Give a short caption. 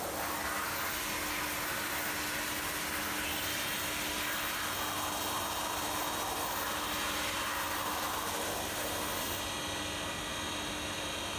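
Brother 217 CNC tapping center running under power, with a steady hum and whine from its motors and drives.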